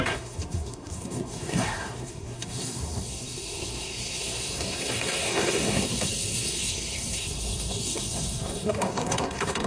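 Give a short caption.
A few knocks as a hose is worked into an open kitchen-sink drain stub-out.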